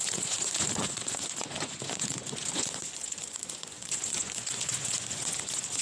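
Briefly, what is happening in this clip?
Wind-driven snow and sleet striking the phone and its microphone: many small, irregular ticks and crackles over a steady hiss.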